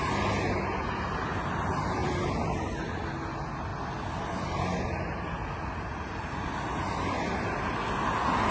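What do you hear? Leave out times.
A convoy of pickup trucks and cars driving past one after another.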